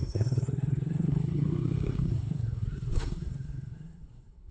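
Motorcycle engine running with a steady rapid pulse, its pitch dipping slightly about halfway through, then fading away near the end. A single sharp click about three seconds in.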